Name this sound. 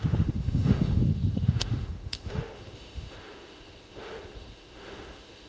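wind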